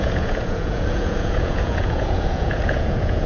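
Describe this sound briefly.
Steady road noise heard from a motorcycle riding through city traffic: a continuous low rumble of wind over the microphone, the bike's engine and the surrounding vehicles.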